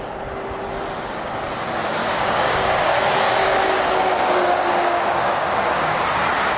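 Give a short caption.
Heavy truck, a Scania tractor unit with a loader crane pulling a flatbed trailer, driving past on a road bridge.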